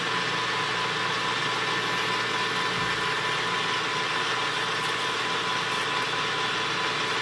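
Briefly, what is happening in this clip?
Small metal lathe running steadily with a whine of several steady tones.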